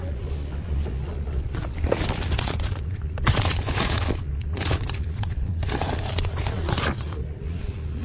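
Cellophane and plastic product packaging crinkling and rustling in irregular bursts as a hand handles packaged Easter items on a store shelf, over a steady low background hum.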